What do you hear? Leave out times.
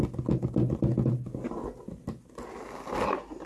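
Fingers tapping, scratching and rubbing on a cardboard box in several bouts of quick taps.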